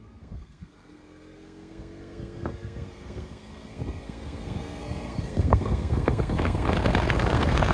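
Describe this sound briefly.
KTM RC motorcycle engine rising slowly in pitch as the bike gets under way.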